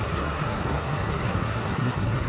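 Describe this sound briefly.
JCB Fastrac 3220 tractor's diesel engine running steadily.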